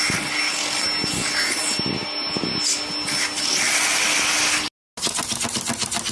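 Vacuum cleaner running with a steady hum and a thin high whine, with a few sharp clicks over it while a cat bites the hose nozzle; it stops abruptly about four and a half seconds in. A fast, even ticking follows.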